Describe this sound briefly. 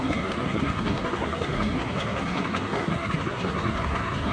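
Kubota tractor's diesel engine running steadily as it pulls a plow.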